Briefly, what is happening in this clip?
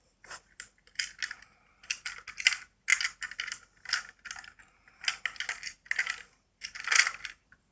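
Plastic toy shinkansen cars of a Plarail E3 series Tsubasa set clicking and clattering against each other and the wooden floor as they are handled and coupled, in irregular runs of sharp clicks.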